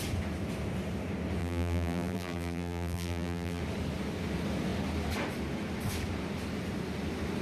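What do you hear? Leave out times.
Automatic PET bottle blow-moulding machine running.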